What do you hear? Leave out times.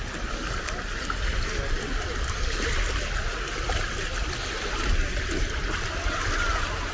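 Small waves washing on a sandy shore, with wind rumbling on the microphone.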